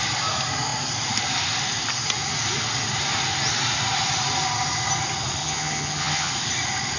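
Steady outdoor ambience of droning insects: a constant even hiss with faint high steady tones and a couple of faint ticks.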